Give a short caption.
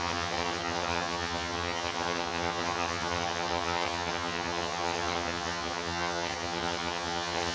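Steady rush of Jeongbang Waterfall's water pouring down, an even roar with no break. A few brief low thumps stand out.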